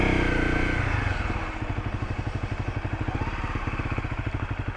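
Honda CRF250L dual-sport motorcycle's single-cylinder engine coming off the throttle. About a second in its note drops, and it settles into an even, fast low beat, idling or barely ticking over as the bike rolls slowly.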